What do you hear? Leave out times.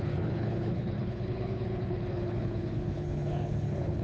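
Crab boat's diesel engine and deck hydraulics running, a steady low drone with a steady hum over it, while the hydraulic block hauls pot line and sea water rushes along the hull.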